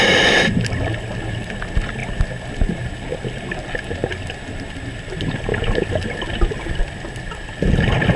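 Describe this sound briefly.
Scuba diver breathing through a regulator underwater.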